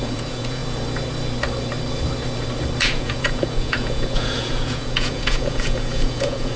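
Light, scattered clicks and taps of a Red Dragon pump's cable plug being worked onto its controller while the pins are lined up, with a sharper click about two and a half seconds in and a run of clicks soon after, over a steady low hum.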